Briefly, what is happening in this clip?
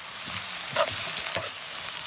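Chopped onions, spring onions and bell peppers sizzling in oil in a frying pan.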